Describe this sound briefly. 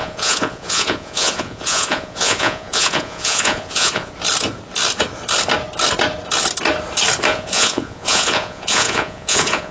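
Half-inch-drive ratchet with a 21 mm deep-well socket clicking as it backs off the nuts holding the front wheel unit bearing to the Dana 60 knuckle.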